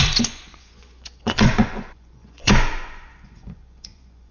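A wooden spark plug puzzle, with its metal plug and rods inside, whacked sharply three times, each knock trailing off briefly. The whacks are meant to jolt loose a magnet-held piece that blocks one rod so the rod can slide out.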